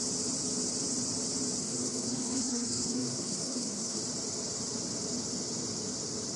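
Cicadas singing in a steady, high-pitched summer chorus, with a faint wavering low hum beneath. No arrow strikes the target.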